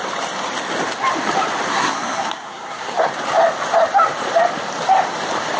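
Muddy stream water rushing while several dogs splash through the shallows chasing fish. In the second half comes a run of short, repeated barks, the loudest sounds.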